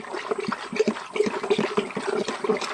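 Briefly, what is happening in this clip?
Water splashing and sloshing in a plastic bucket as a hand stirs fertiliser into it, with dripping from the fingers.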